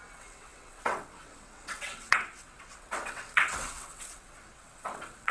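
Italian billiards shot on a carom table: the cue strikes the ball about half a second in, followed by several sharp clicks of the balls hitting one another as they roll across the table.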